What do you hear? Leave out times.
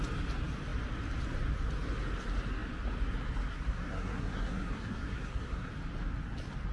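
Steady road traffic noise, with a constant low rumble underneath.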